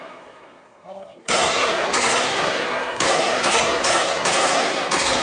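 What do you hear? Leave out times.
Gunfire.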